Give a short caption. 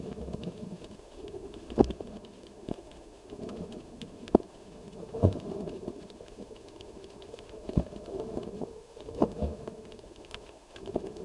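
Muffled underwater sound picked up by a snorkeler's underwater camera.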